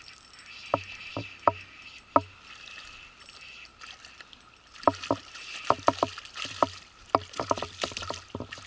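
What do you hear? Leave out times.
Splashing and sloshing in shallow river water as a hooked chub is brought to hand.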